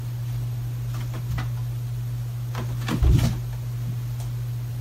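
A cat scrabbling around a carpeted cat tower post, with soft scuffs and clicks and a dull thump about three seconds in, over a steady low hum.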